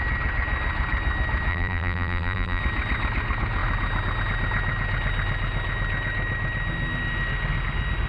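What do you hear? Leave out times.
Large-scale radio-controlled model aircraft engine running.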